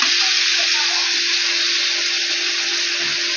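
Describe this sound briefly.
Chopped tomatoes sizzling in hot oil in a metal wok, freshly added, the sizzle slowly dying down. A slotted metal spoon stirring gives a few soft knocks against the pan.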